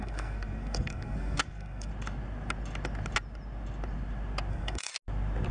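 Diesel engines of a Class 222 Meridian unit running at the platform: a steady low rumble, with scattered sharp clicks and knocks over it. The sound cuts out briefly about five seconds in.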